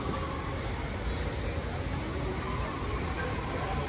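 Steady rushing of falling water, with faint chatter from a crowd of visitors underneath.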